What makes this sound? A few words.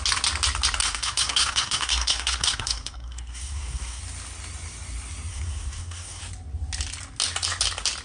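spray can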